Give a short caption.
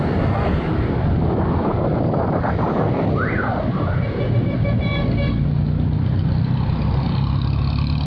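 Riding in city traffic: steady engine and road noise from the motorcycle and the jeepneys around it.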